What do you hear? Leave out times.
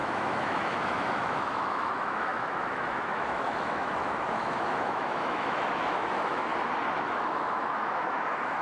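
Jet airliner engines: a steady, even rush of noise. It comes from a jet climbing away after takeoff and a Japan Airlines Boeing 777-200ER moving along the runway.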